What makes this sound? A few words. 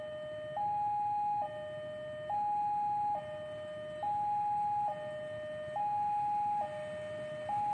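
level crossing alarm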